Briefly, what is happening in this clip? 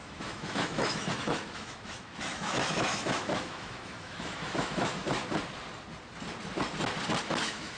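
A freight train passing close by: two Alco diesel locomotives running in multiple approach, and the sound builds to a loud pass. Tarp-covered pulp wagons follow, their wheels clattering rhythmically over the rail joints.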